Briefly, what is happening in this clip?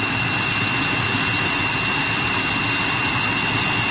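ATR 72-600's Pratt & Whitney PW127-series turboprop engines running on the ground during an automatic takeoff power control system (ATPCS) test: a loud, steady turbine whine over a propeller drone.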